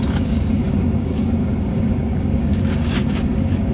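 Steady low rumble of a vehicle idling, heard from inside the cab, with a few faint soft rustles about a second in and again near the end.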